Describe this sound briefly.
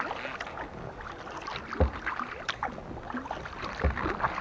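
Kayak paddle blades dipping and pulling through calm water, with continuous splashing and dripping from the blades.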